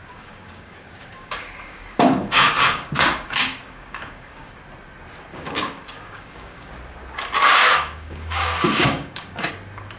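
Bar clamps being handled and fitted onto a stack of wooden boards: a series of knocks and short scraping slides of clamp and wood, the longest scrape about seven and a half seconds in.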